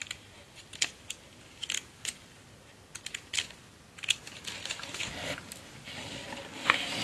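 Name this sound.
book pages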